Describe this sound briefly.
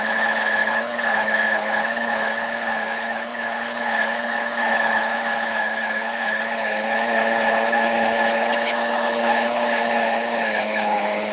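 Wood-Mizer LT10 bandsaw mill's Briggs & Stratton petrol engine running steadily while its band blade cuts through a maple log.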